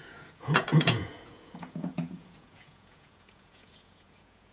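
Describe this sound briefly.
Metal tweezers and small tools clicking and scraping against a phone's metal middle frame, in scattered taps with quiet gaps between.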